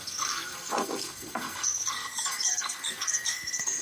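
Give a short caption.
Outdoor farmyard sound: livestock calling in short repeated cries, small birds chirping high, and a few sharp knocks of iron digging bars striking hard dry ground.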